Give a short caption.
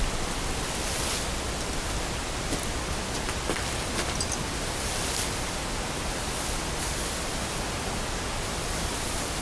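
Shrub foliage and mulch rustling.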